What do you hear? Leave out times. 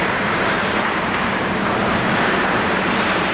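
Ice rink sound: a steady hiss with recurring swells of hockey skate blades scraping the ice and a few sharp knocks.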